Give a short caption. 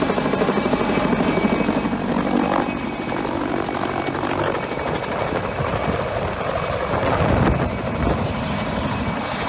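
Mi-2 helicopter flying low overhead and hovering.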